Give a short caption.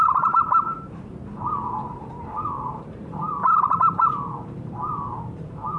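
Zebra dove (local perkutut) singing.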